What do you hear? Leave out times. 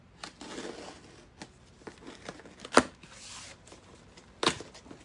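Cardboard shipping box being cut open and handled: a blade slitting the packing tape, with scattered knocks, scrapes and rustles of the cardboard flaps.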